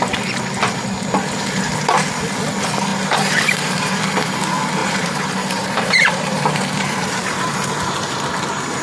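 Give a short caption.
Knife strokes on a cutting board as red peppers are chopped.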